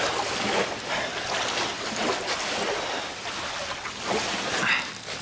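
Steady wind and sea water washing against the shore.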